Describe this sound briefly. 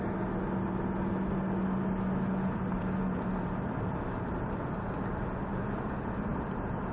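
Steady road noise of a car driving, heard from inside the cabin: engine hum and tyres on the pavement, with no sudden sounds.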